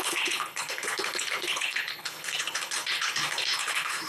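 Rapid, irregular wet clicks and smacks from marshmallow-stuffed mouths and sticky fingers as the cheeks are pinched and squeezed, with a short vocal sound near the end.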